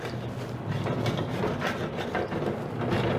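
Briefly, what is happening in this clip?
Wooden spoon scraping and knocking against the bottom of an aluminium wok in simmering sauce, in quick irregular strokes. It is loosening the bits still stuck to the pan.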